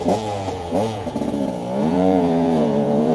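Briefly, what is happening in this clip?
2011 KTM 150 XC two-stroke single-cylinder dirt bike engine being ridden, revving up and down over and over as the throttle is worked. Scattered sharp knocks and rattles from the bike run through it.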